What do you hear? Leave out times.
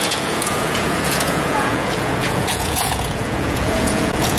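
Street noise: a steady low rumble with indistinct voices and scattered light clicks.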